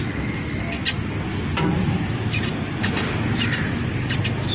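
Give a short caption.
Small birds chirping in short, high, repeated notes over a steady low background rumble.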